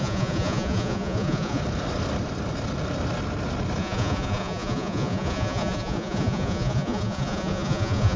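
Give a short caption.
Motorcycle riding along a dirt road: steady engine and wind noise with no change in pace.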